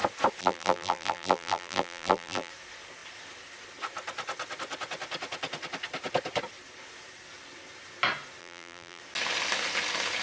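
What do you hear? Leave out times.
Chef's knife chopping carrots and celery on a wooden cutting board.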